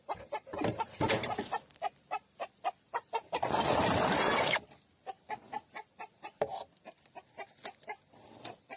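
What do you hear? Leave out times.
Chickens clucking in quick runs of short calls.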